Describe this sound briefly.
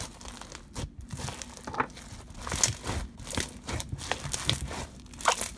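Clear slime packed with Bingsu beads being squished and stretched by hand, giving an irregular run of crunching and crackling, in louder and quieter spells.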